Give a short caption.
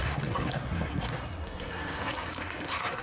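Lake water lapping and sloshing around a swimmer.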